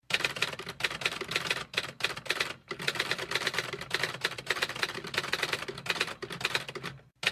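Typewriter keys clacking in a fast, steady run of keystrokes, with a few short pauses.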